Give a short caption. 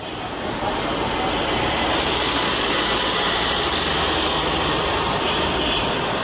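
Road traffic noise, with a motor vehicle passing close.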